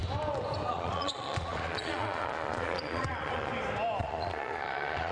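Live court sound of a basketball game: sneakers squeaking on the hardwood floor and the ball bouncing, with players' and spectators' voices in the gym.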